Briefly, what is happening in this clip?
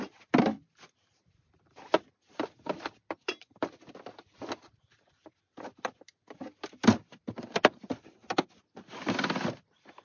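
Camping gear being handled in a pickup bed: a string of clicks, knocks and clatters as hard items and cases are packed and moved.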